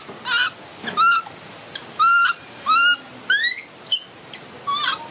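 Baby macaque cooing: a series of about eight short, clear, whistle-like calls, mostly arched in pitch. One call about three and a half seconds in rises steeply.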